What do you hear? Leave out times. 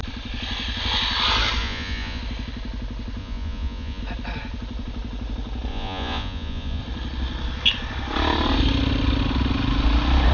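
Motorcycle engine running while riding.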